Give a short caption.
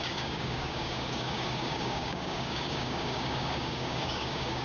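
Restaurant kitchen noise: a steady low drone, as from extractor fans and burners, with a few sharp clinks of dishes and utensils.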